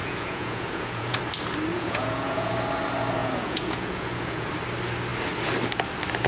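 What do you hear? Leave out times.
A steady low hum under an even fan-like hiss.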